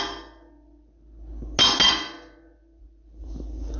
Sound effects > Objects / House appliances
METLImpt-Samsung Galaxy Smartphone, CU Frying Pan, Two, Quick Bangs, Tent Stake, Metal Clank Nicholas Judy TDC
Two, quick frying pan bangs, tent stake or metal clanks.
bang, clank, frying-pan, metal, Phone-recording, quick, stake, tent